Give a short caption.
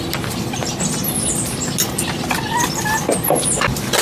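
Cement mortar being worked by hand: scattered scrapes and knocks from the shovel and bucket.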